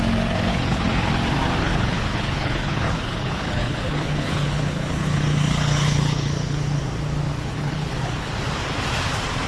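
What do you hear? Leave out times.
Street traffic: motorcycle-driven tricycles and cars running and passing close by, a continuous low engine rumble.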